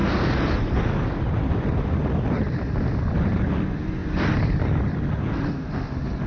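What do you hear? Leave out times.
Snowmobile running along a packed trail, its engine and track noise mixed with wind on the microphone, fairly steady throughout.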